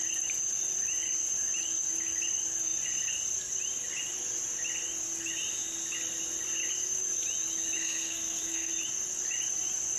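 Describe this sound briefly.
Steady high-pitched hiss while the vivarium's misting system sprays.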